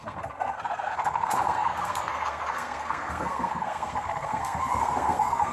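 Spin Master BB-8 toy droid's drive motor whirring steadily as the ball rolls across the floor. The whir builds up over the first half-second.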